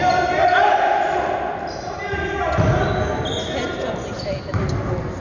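Basketball bouncing on a hardwood gym floor during play, with voices of players and spectators echoing through the large gym.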